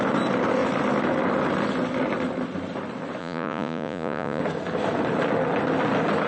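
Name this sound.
chair scraping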